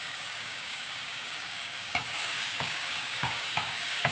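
Minced beef, onions and bell peppers sizzling steadily in a nonstick wok. About two seconds in a wooden spatula starts stirring, knocking and scraping against the pan about six times.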